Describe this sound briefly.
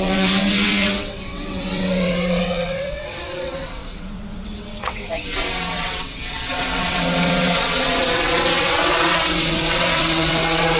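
Eachine E120S micro RC helicopter's electric motor and rotors whining.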